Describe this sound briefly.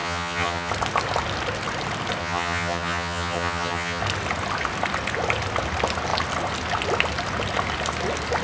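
Rain falling into a bucket of water: a steady, dense stream of small drop splashes on the water's surface.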